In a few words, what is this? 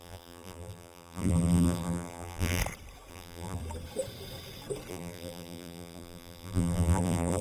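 diver bubbles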